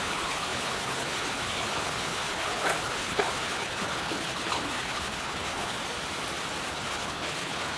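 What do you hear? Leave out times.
Steady hiss of rain falling, with a few scattered short clicks and knocks from hands working at the engine-to-gearbox joint.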